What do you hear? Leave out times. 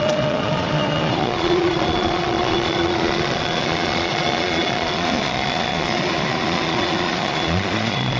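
Diesel engine of a John Deere self-propelled forage harvester running steadily under load.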